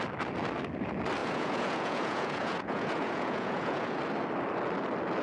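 Steady rushing wind noise on the microphone of a camera held by a passenger on a moving dbX electric motorcycle; no motor note stands out over it.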